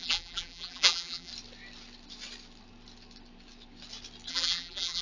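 Clear plastic packaging bag crinkling and crackling as it is handled and opened. There are crinkles at the start with a sharp crackle about a second in, a quieter stretch, then more crinkling near the end.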